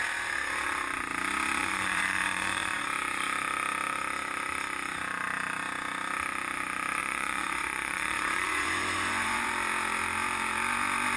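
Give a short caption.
Polaris Outlaw 500 quad's single-cylinder four-stroke engine running under way on a dirt trail, its revs rising and falling with the throttle.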